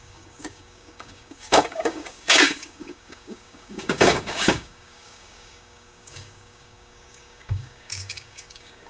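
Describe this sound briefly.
Hands handling cardboard trading-card boxes and packs: scattered knocks and scrapes of box lids and packaging.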